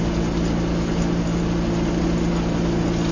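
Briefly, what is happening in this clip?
Aerolite 103 ultralight's engine and propeller running at a steady, unchanging taxi power, heard close from the open cockpit.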